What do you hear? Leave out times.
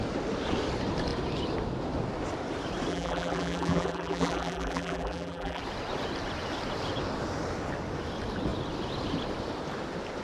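Ocean surf washing against a rock ledge, with steady wind noise on the microphone and one sharp knock late on.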